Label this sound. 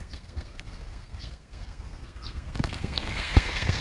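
leaf rustling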